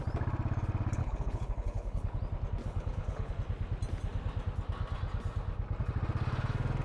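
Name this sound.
motorcycle engine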